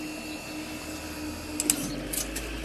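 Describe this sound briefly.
Level crossing barrier mechanism starting up with a sudden whine that settles into a steady hum as the barrier booms rise.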